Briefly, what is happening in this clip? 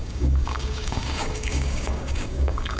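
Close-miked chewing and slurping of masala Maggi instant noodles, wet mouth sounds, with a fork clicking against the plate.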